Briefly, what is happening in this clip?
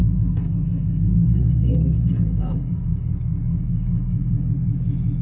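Steady low rumble of road and engine noise inside a moving car's cabin.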